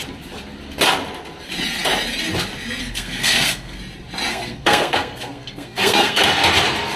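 A few separate knocks and clatters, a second or more apart, like tools and metal being handled on a wooden floor, with a faint low hum between them.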